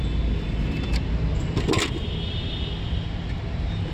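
An SUV's boot floor cover being lowered shut over the jack and tool compartment, giving a sharp double knock about two seconds in. A steady low background rumble runs underneath.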